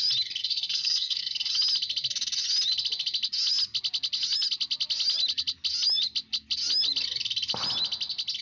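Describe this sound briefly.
Olive-backed sunbirds chirping: rapid, high, unbroken chirps that repeat in a steady pattern, the kind of call used as a trapping lure.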